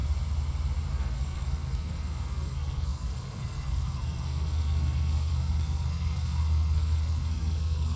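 Steady low engine rumble of road traffic, growing a little louder toward the middle, over a faint even outdoor hiss.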